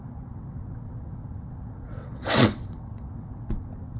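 A single short, explosive breath sound from a person, sneeze-like, about two and a half seconds in, then a small click near the end, over a faint steady hum.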